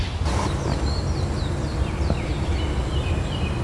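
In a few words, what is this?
bird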